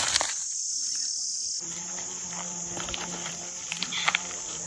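Steady high-pitched chorus of forest insects, with a few brief knocks near the start and again about four seconds in.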